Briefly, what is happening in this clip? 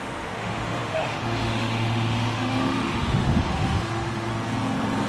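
Heavy trucks driving past one after another with engines running, sounding their air horns: a few short toots.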